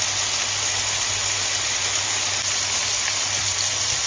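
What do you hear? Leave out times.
Chicken breasts frying in a pan, a steady sizzle with a few light ticks.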